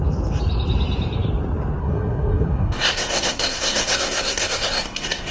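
Hand file scraping back and forth along the cut edge of a wire mud dauber screen to take off the sharp edges, in quick repeated strokes that begin suddenly about two and a half seconds in. Before that there is a low rumble and a short bird chirp.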